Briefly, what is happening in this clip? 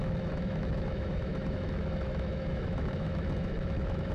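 Motorcycle engine running at a steady cruise, its note holding nearly constant, over a continuous low rumble of wind and road noise.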